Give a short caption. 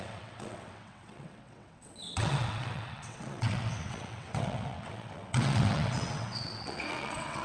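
A basketball bouncing and dribbling on a gym court, with short, sharp sneaker squeaks and players' voices echoing in a large hall.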